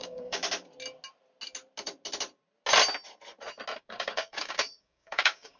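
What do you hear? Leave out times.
Irregular clicks, taps and light knocks of tools and small metal parts being handled, with short pauses between them.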